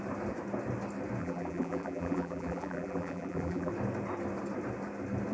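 Daewoo DWD-FT1013 front-loading washing machine turning its empty drum on a 95 °C drum-cleaning wash, with soapy water sloshing over a steady motor hum.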